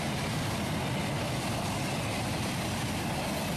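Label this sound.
freight train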